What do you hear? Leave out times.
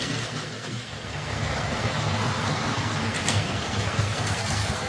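Hornby Class A4 OO-gauge model locomotive with tender drive running round a model railway layout, its motor humming and the wheels running on the rails.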